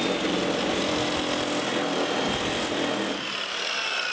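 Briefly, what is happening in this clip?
Angle grinder fitted with a shrinking disc, spinning against a steel door panel: a high motor whine over the scraping hiss of the disc rubbing the metal, friction-heating a high spot to shrink it down.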